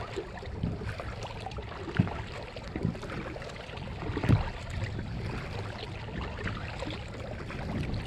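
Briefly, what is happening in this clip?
Kayak being paddled on calm water: a steady wash of water splashing and trickling around the paddle and hull.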